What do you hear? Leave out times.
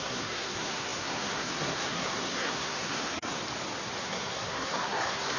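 Steady rush of water pouring down a narrow rock chute of a waterfall cascade and splashing into the pool below.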